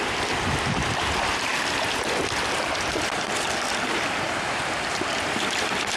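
Shallow water sloshing and trickling as a person wades and works a net in it, with many small sharp splashes and clicks scattered through.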